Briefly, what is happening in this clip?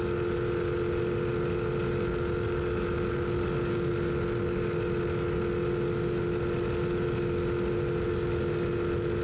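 Race jet boat's engine running hard at a steady pitch, heard from the cockpit as the boat runs at speed, with a rushing noise underneath.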